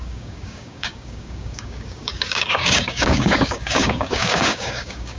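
Paper pages of a drawing book being handled and turned, rustling and crackling faintly, with a single light tap about half a second in.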